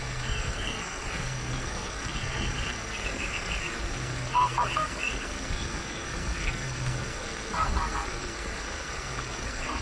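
Forest ambience from a fantasy soundscape: scattered high bird chirps over a steady bed of background noise. Short, loud animal calls break in about halfway and again near the end. A low tone pulses underneath, about once a second.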